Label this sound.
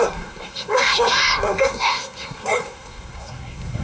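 dog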